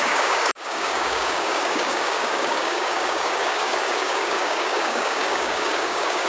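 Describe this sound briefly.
Shallow rocky river rushing over stones: a steady, even sound of running water.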